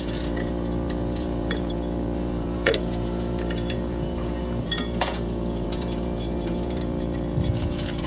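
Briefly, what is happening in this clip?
Small metallic clinks and ticks of a nut driver, screws and loose burner parts being handled on a rusty RV propane water heater.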